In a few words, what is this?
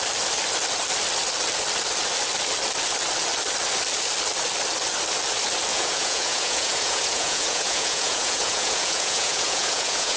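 rain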